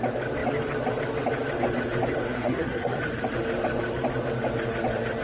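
Ceiling fan running with a steady hum and an even ticking, about two or three clicks a second, plus a faint high tone that slowly rises and falls.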